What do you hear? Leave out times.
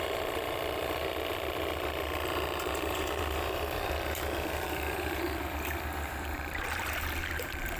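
Shallow seawater trickling and swishing steadily around a mesh shrimp trap held in the water, with a steady low hum underneath.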